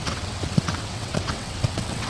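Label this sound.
horse hooves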